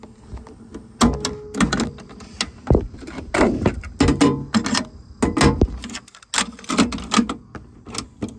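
Handling noise on a cassette deck: a long, irregular run of sharp plastic clicks, taps and knocks against its casing and controls, over a faint steady hum.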